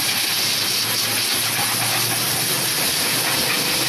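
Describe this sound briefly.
Commercial steam cleaner's wand jetting steam onto a car engine bay: a steady, loud hiss with no breaks.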